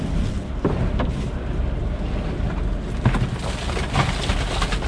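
Fishing boat's engine running steadily, with a few short knocks as fish are tipped from a tub into the hold.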